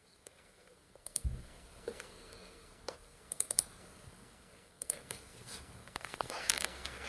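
Scattered light clicks and taps, coming in small clusters and busier near the end, with a soft low thump about one and a half seconds in.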